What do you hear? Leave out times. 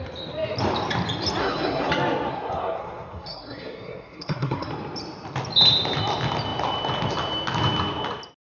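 Live gym sound of a basketball game: players' voices shouting and calling across the echoing hall, a basketball bouncing on the hardwood, and short high shoe squeaks.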